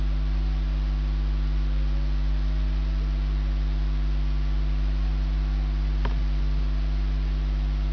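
Steady electrical mains hum with a faint hiss, constant in level, and one brief click about six seconds in.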